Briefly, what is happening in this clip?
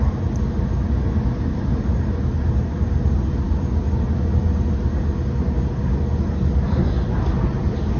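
Interior running noise of a Sydney Trains Waratah (A set) double-deck electric train travelling at speed.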